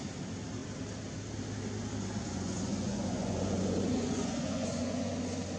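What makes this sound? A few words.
engine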